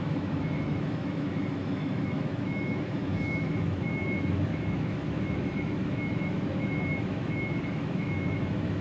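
Steady low mechanical rumble, with a faint high beep repeating about twice a second through most of it.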